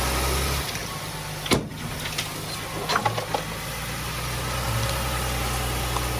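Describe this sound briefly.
Diesel engine of heavy earthmoving equipment running steadily, its level rising and easing over the stretch.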